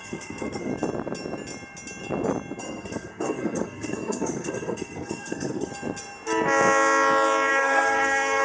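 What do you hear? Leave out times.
Diesel freight locomotive's air horn blowing for a grade crossing as the train approaches.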